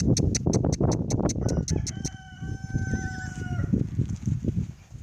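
A rooster crows once, a long held call beginning about one and a half seconds in, with a slight warble near its end. Underneath it run heavy thuds and clicks from a trotting horse's hooves on the dirt.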